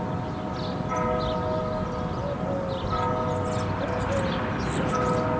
Rede, Vila Marim, Portugal Mapa Sonoro do Rio Douro Douro River Sound Map